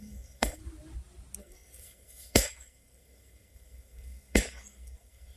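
Three sharp clicks or knocks, about two seconds apart, over a faint low rumble.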